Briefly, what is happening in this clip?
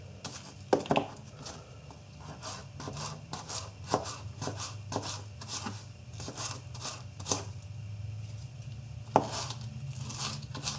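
Spyderco Native 5 folding knife slicing spring onions on a cutting board.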